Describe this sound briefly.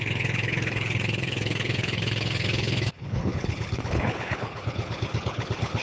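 A small engine running steadily with a rapid, even pulse.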